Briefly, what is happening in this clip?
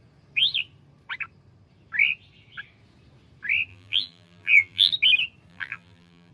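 Red-whiskered bulbul calling.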